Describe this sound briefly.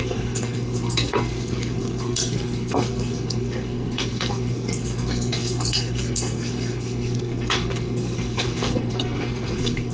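Eating at a table: irregular clicks, clinks and taps of food and utensils handled against plates, over a steady low hum.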